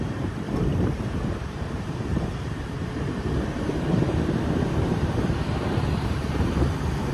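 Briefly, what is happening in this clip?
Steady wind rush and rumble heard from a moving motor scooter in city traffic: air buffeting the microphone over the hum of the engine and tyres.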